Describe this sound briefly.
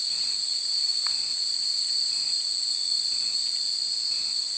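A steady, high-pitched shrill drone, unchanging throughout.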